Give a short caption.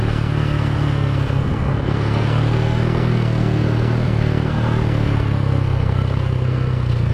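Small motorcycle engine running steadily while being ridden, a constant low drone.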